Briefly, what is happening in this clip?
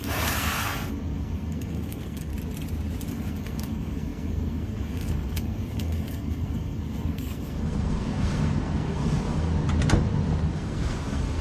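A mesh tote bag of towels and a locker being handled.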